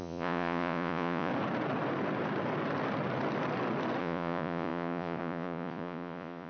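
Saturn V rocket engines during the climb after launch: a steady, loud rushing noise that gets a little louder about half a second in and fades out near the end.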